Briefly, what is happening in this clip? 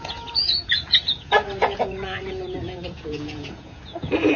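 Backyard chickens clucking and calling.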